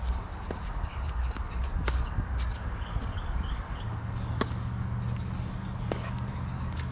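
Tennis rally on a hard court: sharp pops of rackets striking the ball and the ball bouncing, one every second or so, over a steady low rumble, with a low hum coming in about three and a half seconds in.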